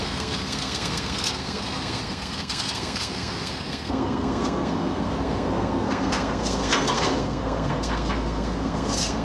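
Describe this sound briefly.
Fishing boat's engine running with a steady low hum, under irregular splashing and clatter as a longline is hauled aboard over the gunwale.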